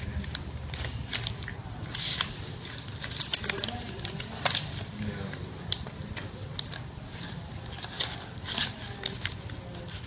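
Paper being folded and creased by hand: faint, irregular crinkles and small clicks as a long paper strip is pleated, over a low steady room hum.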